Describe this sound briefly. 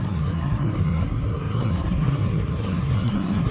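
Turbocharged inline-six BMW 335i engine heard from inside its cabin during a full-throttle roll race, with road and wind noise.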